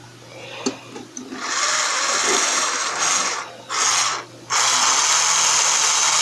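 Small electric motor and gearing of a Piko HO-scale BR 80 model steam locomotive, test-run after the motor was cleaned and reassembled. There is a click about half a second in, then two short runs, then a steady whirr from about four and a half seconds in.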